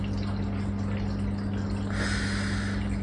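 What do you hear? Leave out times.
Aquarium filter running: faint water trickling and dripping over a steady low hum.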